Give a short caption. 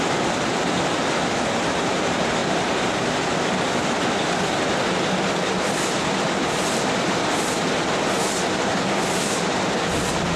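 Heavy rain pouring steadily, with runoff water rushing.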